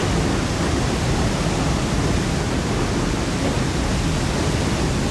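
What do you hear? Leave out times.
Steady, even roar of water pouring over the Iowa River dam, strongest in the low range, with no rhythm or breaks.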